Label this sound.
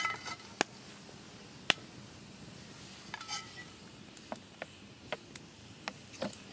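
campfire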